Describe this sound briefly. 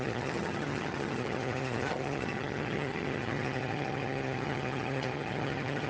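Mini excavator engine running steadily while the bucket and homemade steel thumb are worked, with a few knocks and clanks as they handle a wooden post and a steel ladder.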